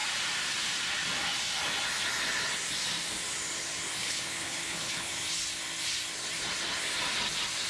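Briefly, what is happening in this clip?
Pressure washer blasting water onto a degreased steel truck frame.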